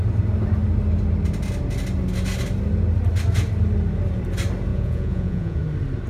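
Otokar Kent C12 city bus heard from inside the cabin while under way: its diesel engine drones steadily, its pitch easing down near the end, with a few brief hissing rattles in the middle.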